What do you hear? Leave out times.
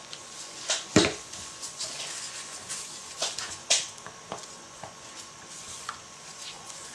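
Spatula stirring colorant into soap batter in a small plastic cup, with scattered light clicks and knocks against the plastic.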